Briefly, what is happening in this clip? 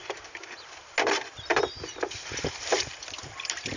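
Irregular knocks and clatter of plastic fish crates being handled and stacked, mixed with the rustle of a fishing net being shaken out.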